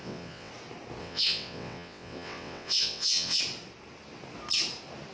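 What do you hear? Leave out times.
Weaver bird fledgling (burung manyar) chirping again and again, short sharp high calls that come singly or in quick runs of several.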